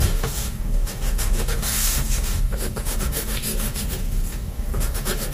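Pencil scratching on paper as straight lines are drawn freehand, in a run of short strokes with one longer, louder stroke about one and a half seconds in.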